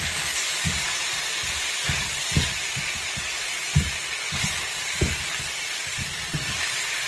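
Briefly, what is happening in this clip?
Ground meat, bell peppers and onions sizzling in a nonstick skillet.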